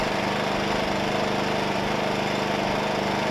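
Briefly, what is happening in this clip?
WEN 56203i 2000-watt inverter generator running steadily at idle in eco mode with no load. Its small single-cylinder four-stroke engine, which the owner takes for a Zongshen 148F, holds a constant low speed.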